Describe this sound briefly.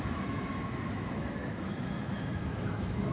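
Small tiger-themed family roller coaster train rolling along its steel track: a steady, loud rumble of the wheels.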